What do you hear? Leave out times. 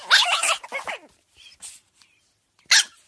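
Pug barking.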